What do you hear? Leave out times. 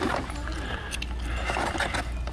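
Handling noise from sorting blister-carded action figures on store display pegs: scattered sharp clicks and taps with rustling of plastic and card, over a steady low hum.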